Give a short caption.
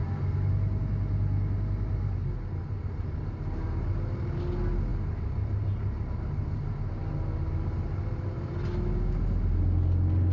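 Scania DC09 five-cylinder diesel engine and ZF Ecolife automatic transmission of a Scania K280UB city bus, heard from inside the cabin while driving. The engine pulls with rising whines as the bus accelerates several times.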